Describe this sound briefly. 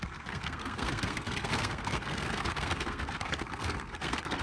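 An 8th-generation Honda Civic accelerating hard, heard from inside the cabin: engine, wind and road noise mixed together.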